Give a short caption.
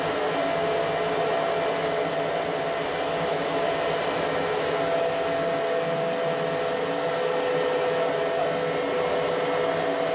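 A NutriBullet personal blender runs continuously, blending a smoothie, its motor giving a loud, steady whine.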